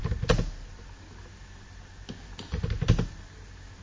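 Computer keyboard keystrokes typing AutoCAD commands: a quick run of clicks at the start, then a pause, then a second run of clicks about three seconds in.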